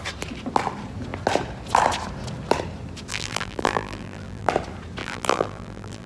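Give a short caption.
Pickleball paddles hitting a hard plastic ball back and forth in a long rally.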